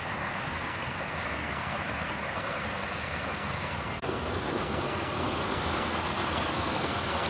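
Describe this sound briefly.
Small waterfall on a rocky stream, water rushing steadily over the boulders.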